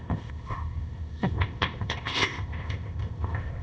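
Loose metal items clattering and clicking as a plastic tub is rummaged through in search of a small lock, a quick run of sharp clicks in the middle, over a steady low hum.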